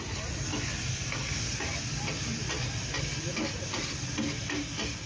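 Metal spatula chopping and scraping green chilies on a large flat griddle, a rhythmic clack about twice a second, over a faint sizzle of frying.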